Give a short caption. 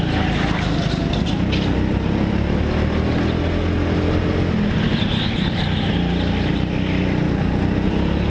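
Racing go-kart engines running hard at speed, their pitch rising and falling as the karts accelerate out of corners and ease off into them.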